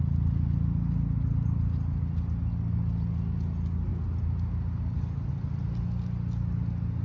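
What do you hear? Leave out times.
Low mechanical drone of several steady, deep tones, like an engine or large machine running nearby.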